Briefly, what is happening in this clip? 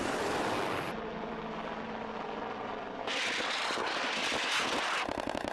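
Rapid fire from the AH-1Z Viper's 20 mm M197 three-barrel rotary cannon, in several long bursts broken by short pauses.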